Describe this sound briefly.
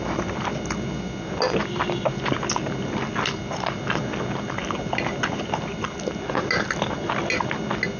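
Close-miked chewing of a fried chicken dumpling, with wet mouth sounds and scattered short crisp clicks.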